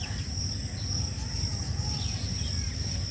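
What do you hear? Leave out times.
Insects chirring in a steady, high-pitched pulsing trill, over a low steady rumble, with scattered faint short chirps.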